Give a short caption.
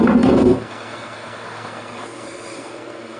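Road case latches being undone and its aluminium-edged cover lifted off: a series of sharp metallic clicks and clunks, some in quick pairs, over a steady low hum.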